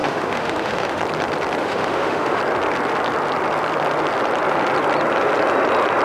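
Boeing 787 Dreamliner on final approach, its jet engines a steady rushing noise that slowly grows louder as the airliner comes nearer.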